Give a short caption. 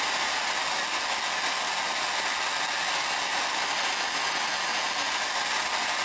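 Steady rushing noise of an electric fan or blower running, even in level with no breaks.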